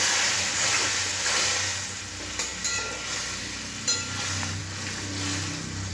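Water hissing and sizzling as it hits the hot metal wok of fried drumsticks, potatoes and spice paste, loudest at first and easing after about two seconds. A metal spatula stirs through the thin curry, clicking against the pan a couple of times.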